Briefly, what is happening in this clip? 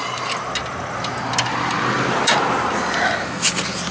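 Scattered metal clicks and clinks of a breaker bar and socket on the front brake caliper bracket bolts as they are broken loose.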